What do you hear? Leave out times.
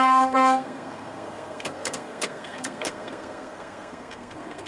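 Truck horn sounded in two short toots.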